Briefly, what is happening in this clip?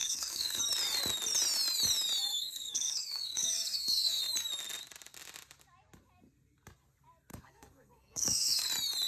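Fireworks going off in three volleys of rapid falling whistles with pops. The last and longest volley adds a lower whistle and sharper cracks.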